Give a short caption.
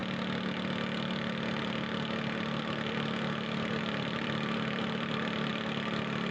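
Garden tractor engine running steadily under load while pulling a weight-transfer sled, growing slowly louder as it nears.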